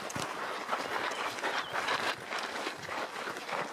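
Footsteps crunching on a dry, sandy dirt track: a steady walking pace of about two to three steps a second.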